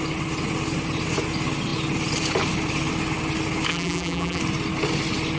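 A small engine running steadily at idle, a constant hum with a low rumble. A few light knocks stand out over it, the clearest about two seconds in and again about three and a half seconds in.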